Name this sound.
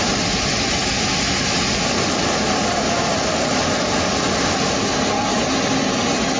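floodwater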